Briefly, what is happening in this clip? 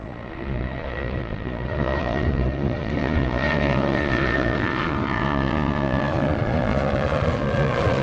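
Jet airliner's turbofan engines at takeoff power as the aircraft climbs out overhead, a loud rush with whining tones that fall in pitch as it passes.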